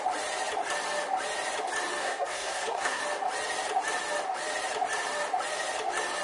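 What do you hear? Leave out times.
UV flatbed printer with a roller attachment printing on cylindrical bottles.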